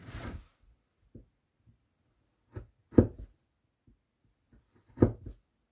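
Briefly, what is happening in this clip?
Hand woodcarving.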